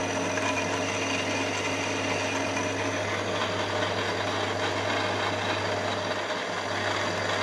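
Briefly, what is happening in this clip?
Benchtop milling machine running steadily, drilling the cylinder-head bolt-hole pattern into a solid aluminium cylinder block, with a constant motor hum.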